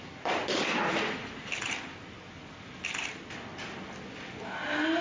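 A sudden thump and scuffing rustle as a person gets onto a wooden bench, followed by two light knocks. Near the end comes a short hummed vocal sound.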